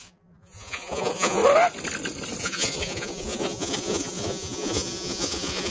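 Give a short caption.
A freshly cast, still-hot metal ingot quenched in a steel bowl of water. A few light clicks come first.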